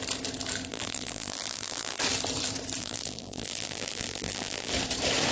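Clear plastic packaging of a diamond painting kit crinkling as it is handled, in uneven bursts with a brief lull about three and a half seconds in.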